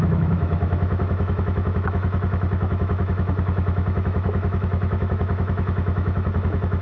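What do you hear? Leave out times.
ATV engines idling while stopped.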